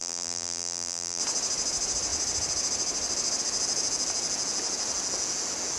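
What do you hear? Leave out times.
A steady chorus of insects: a dense, unbroken high-pitched buzz.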